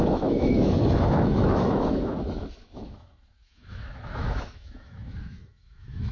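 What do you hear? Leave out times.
Wind buffeting an action camera's microphone, mixed with trail noise from a downhill mountain bike at speed. It comes in uneven gusts with several brief dropouts.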